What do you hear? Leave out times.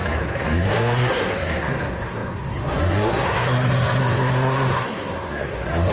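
Two-stroke engine of a 1990s US-made hedge cutter revving up and dropping back to idle again and again as its blades are worked into a bush.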